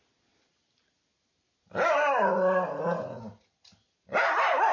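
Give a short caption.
Dogs vocalizing at each other, the back-and-forth 'talking' of two dogs: silence.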